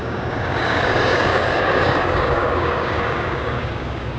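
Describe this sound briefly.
Volvo FH13 540 truck's diesel engine running steadily while its container is tipped to unload sawdust.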